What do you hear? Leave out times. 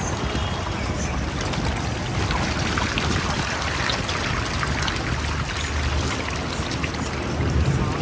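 A crowded school of tilapia splashing and churning at the pond surface as they feed: a steady watery splashing made of many small slaps.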